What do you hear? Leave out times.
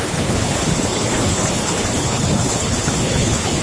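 Waterfall and the rocky stream below it rushing in a steady, dense roar of water.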